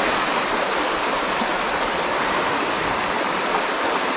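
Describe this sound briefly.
Small mountain stream rushing over rocks: a steady wash of flowing water.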